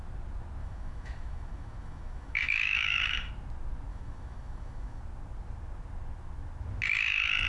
Soundscapes > Nature
Pacific Chorus Frog Call
The call of a Pacific Tree Frog aka Pacific Chorus Frog, in my backyard in Olympia, WA. Background sounds include a different frog, chimes, birds, and other neighborhood sounds. Recorded with Zoom F3 and SO.1 omni mics.